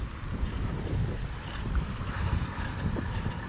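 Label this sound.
wind noise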